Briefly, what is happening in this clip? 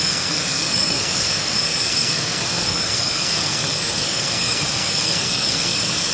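Aircraft turbine engine running steadily: a constant high-pitched whine over an even rushing noise, neither rising nor falling.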